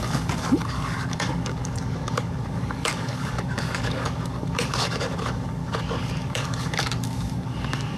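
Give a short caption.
Small hand cutters snipping the twist ties that hold a doll to its cardboard box insert.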